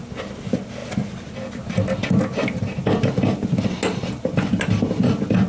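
Irregular small clicks and taps of pliers and fingers on a toilet supply line's coupling nut as it is unscrewed from the underside of the tank, coming thicker and louder about two seconds in.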